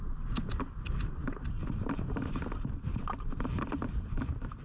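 Pony's hooves striking the ground at a walk, a string of uneven hoofbeats about two to three a second, with wind rumbling on the microphone.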